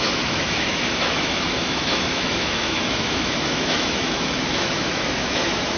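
EF65 electric locomotive moving at a crawl, a steady noise with a faint click about every two seconds.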